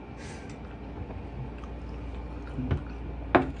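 A person chewing a mouthful of soft, saucy chili and hot dog, with faint wet mouth sounds. A single sharp click comes about three and a half seconds in.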